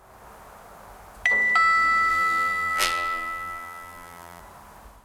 Elevator ding dong
Always open for feedback, always trying to learn.